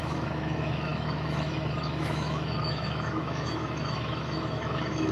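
Steady low mechanical hum with a background hiss, holding an even level. A man's voice starts speaking at the very end.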